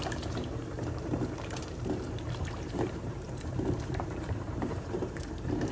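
Wooden spoon stirring a steel pot of simmering lentil stew: liquid sloshing, with scattered light knocks of the spoon against the pot, over a steady low hum.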